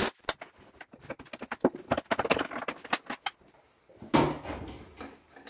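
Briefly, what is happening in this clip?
A hose-fed pneumatic wrench rattles as it undoes bolts on the oil pump and oil gallery pipework, mixed with sharp metal clicks and knocks.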